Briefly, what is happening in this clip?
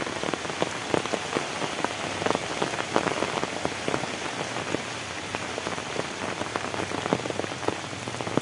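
Heavy tropical rain falling steadily, a dense, unbroken spatter of many close drop impacts.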